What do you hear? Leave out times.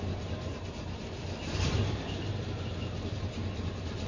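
A 1975 Chevrolet C10's factory 350 V8 idling, heard from inside the cab, with a few brief louder moments.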